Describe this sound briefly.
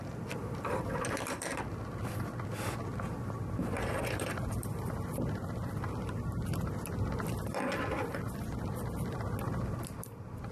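Handling noise from a black plastic glove clip and leather gloves: scattered small clicks and rattles from the clip being turned in the fingers, over soft rustling.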